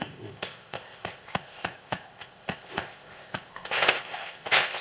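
Machete chopping at undergrowth in quick, even strokes, about three a second, which stop about two-thirds of the way through. Then come two louder rustling crashes as dry brush and fronds are dragged away.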